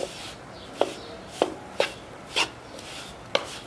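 A wooden spatula scrapes and knocks against a nonstick kadai while stirring a thick mix of besan roasting in ghee. There are five sharp knocks, about one every half second to second.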